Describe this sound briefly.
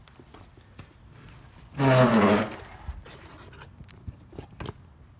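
Small clicks and scrapes of plastic parts as the air filter housing is pulled off a Briggs & Stratton 140cc OHV engine.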